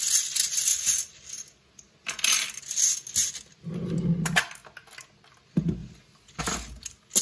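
Small plastic game tiles and metal charms clattering in a wooden tray in two bursts of rattling, then a dull bump and a few sharp knocks as the wooden tray is handled.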